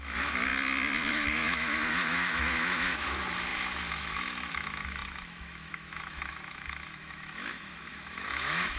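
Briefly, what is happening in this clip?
Close, on-board sound of a 250 cc motocross bike's engine revving hard and easing off again and again as it is ridden around a dirt track, with wind noise on the microphone.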